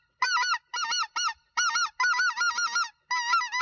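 Riceland 3/4-bore specklebelly goose call blown in four quick runs of high, up-and-down yodeling notes, imitating the laughing call of a specklebelly (greater white-fronted) goose.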